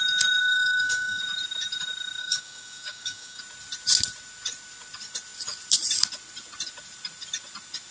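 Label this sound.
wall clock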